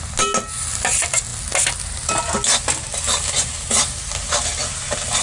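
A flat metal spatula stirs and scrapes a frying onion-and-spice paste around an aluminium kadai. Irregular scrapes and taps against the pan sound over a steady sizzle of hot oil.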